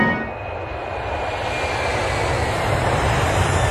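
Rushing jet airliner engine noise, growing slowly louder.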